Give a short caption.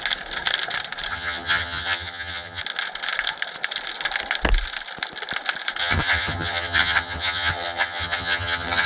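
Underwater sound heard through a submerged camera's housing.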